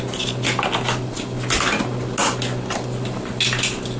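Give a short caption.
Large plastic building blocks clicking and clacking as they are handled, pushed onto the studs and pressed down into the wall: irregular sharp clicks, some in quick runs of several. A steady low hum lies underneath.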